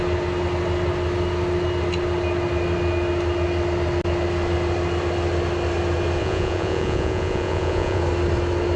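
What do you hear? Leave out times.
Bobcat T190 compact track loader's diesel engine running steadily under load as its soil conditioner attachment churns through turf, with a steady whine above the low drone.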